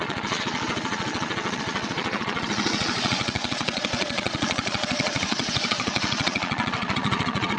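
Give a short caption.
Home-built circular table saw ripping old trembesi (rain tree) planks.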